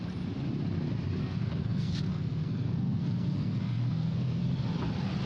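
Steady low rumble of idling and passing car engines heard through an open car window, with one short tick about one and a half seconds in.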